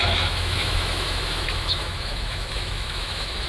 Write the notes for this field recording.
On the coast, Sound of the waves, Traffic Sound, Birds singing, Excavators, Aircraft flying through